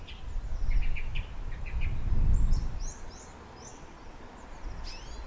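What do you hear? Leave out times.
Garden birds singing and calling.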